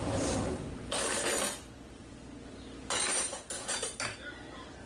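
Metal cutlery and kitchen utensils clattering as someone rummages for a spoon: three noisy bursts of clatter, then a few lighter clinks.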